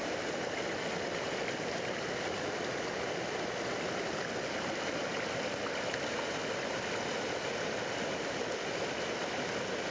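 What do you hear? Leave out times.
Barron Falls in full flood: a loud, steady rush of floodwater pouring over the falls and churning through the gorge.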